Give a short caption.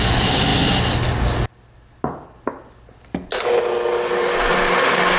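Electric hand mixer whipping egg whites and sugar into meringue, its beaters running steadily in a glass bowl.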